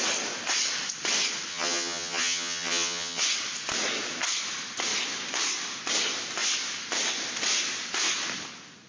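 Heavy battle ropes slapping the gym floor in a steady rhythm, a little over two slaps a second, as they are swung in circular waves for a shoulder warm-up. The slapping stops about eight and a half seconds in, followed by one more thud about a second later.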